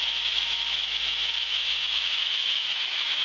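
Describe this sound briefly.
Reciprocating saw fitted with a diamond grit blade, running steadily and grinding through a glass block window.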